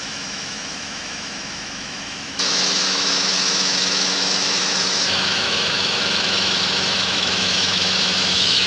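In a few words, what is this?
construction machinery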